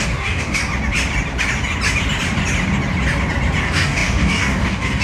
Malinovského nám., Brno-střed-Brno-město, Česko - Western jackdaws at sunset
A tree full of jackdaws in the city center of Brno.